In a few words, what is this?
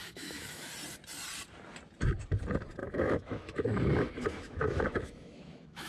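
aerosol spray can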